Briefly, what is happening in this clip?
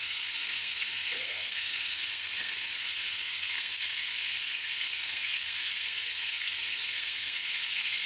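Pork pieces sizzling steadily as they sauté in olive oil in a stainless steel pot.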